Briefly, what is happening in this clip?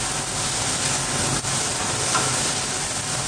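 Coffee roaster's cooling tray running: a steady hiss from the fan, with freshly roasted beans being swept round by the stirring arms and a few faint clicks.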